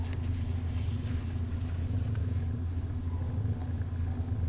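Domestic orange tabby cat purring steadily while being petted, a loud, continuous low rumble.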